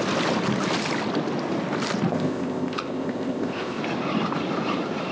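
Wind buffeting the microphone over the wash of sea waves around a fishing kayak, with a couple of sharp ticks midway.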